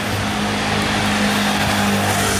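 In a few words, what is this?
scooter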